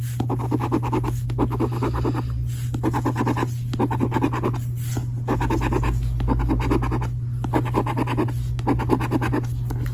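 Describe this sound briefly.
A coin scratching the latex coating off the number panels of a paper scratchcard.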